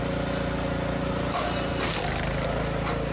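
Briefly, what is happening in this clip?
DR K28 Pro log splitter's small gas engine running steadily, with several sharp cracks and knocks spread through as the splitter drives through hardwood logs.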